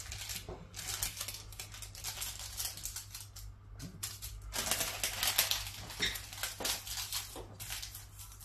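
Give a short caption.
Paper crinkling and rustling as it is folded over a small tray of set sweet.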